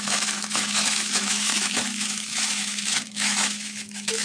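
Plastic packaging crinkling and crackling loudly as a poly mailer bag is torn open by hand and the clear plastic bag of yarn inside is handled.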